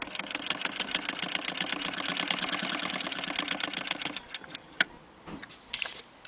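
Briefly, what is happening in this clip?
Willcox & Gibbs hand-cranked chain-stitch sewing machine stitching through fabric.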